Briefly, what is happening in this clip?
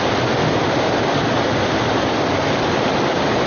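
Mountain stream rushing over rocks: a steady, even rush of flowing water.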